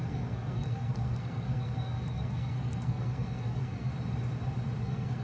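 Steady low background hum, with a few faint, short clicks as the plastic joints of a posable action figure are bent.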